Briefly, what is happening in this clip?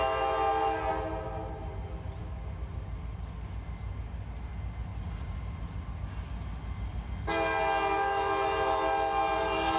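CSX diesel freight locomotive's air horn sounding a chord of several notes in the pattern long, long, short, long, the standard grade-crossing signal. The low rumble of the locomotives and cars running past fills the gaps, loudest between the third and fourth blasts.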